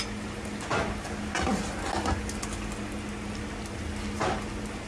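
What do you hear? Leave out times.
Metal skimmer clinking and scraping against the rim of an aluminium stockpot and a ceramic plate as chunks of boiled meat are lifted out, half a dozen sharp clinks over a steady low hum.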